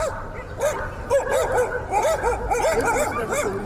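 Several stray dogs barking: short barks in quick, overlapping succession, a few at first and then several a second from about a second in.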